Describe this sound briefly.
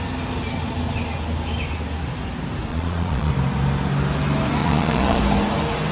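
Road traffic: a car passing by.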